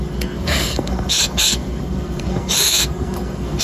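A person's breath: several short, breathy puffs of air close to the microphone, with a longer one about three seconds in.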